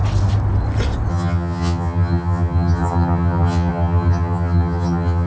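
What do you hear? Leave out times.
Scattered small clicks and scrapes of a plastic spoon working a balut (fertilised duck egg) in its shell, with eating sounds, over a steady low rumble.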